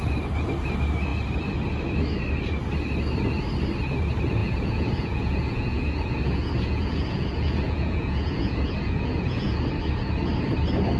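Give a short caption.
Senboku Rapid Railway 5000 series electric train running at speed, heard from inside the front car: a steady rumble of wheels on rail.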